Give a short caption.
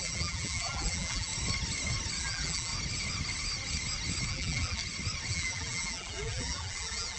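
Wind buffeting the microphone in a fluctuating low rumble, with a faint wavering high whine above it.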